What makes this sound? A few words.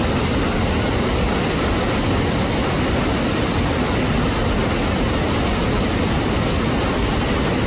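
waterfall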